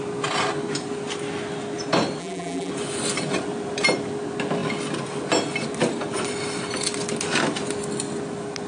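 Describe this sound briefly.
Hammer blows forging a piece of suspension coil spring steel.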